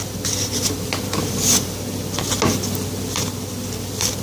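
Trading cards being flipped through by hand, card stock sliding and flicking: about five faint clicks, the loudest about halfway through.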